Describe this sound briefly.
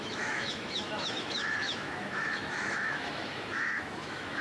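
Crow cawing over and over in short calls.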